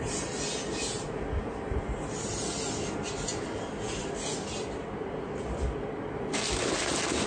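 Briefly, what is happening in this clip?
Clear plastic parts bags crinkling as model kit parts are handled and shifted in a cardboard box.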